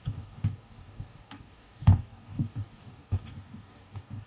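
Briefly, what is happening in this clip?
Irregular low thumps and knocks from hands handling the snow thrower attachment's plastic belt housing while the drive belt is worked back onto its pulleys against the spring tensioner, with a few light clicks.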